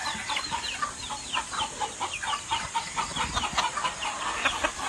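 A yard full of tethered gamecocks clucking and calling, many short calls overlapping one another.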